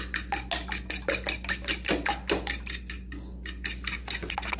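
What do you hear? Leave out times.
Eggs cracked against the rim of a bowl: a series of sharp single taps as the shells break.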